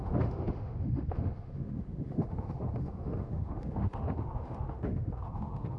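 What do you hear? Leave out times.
Strong gusty wind buffeting an action camera's microphone.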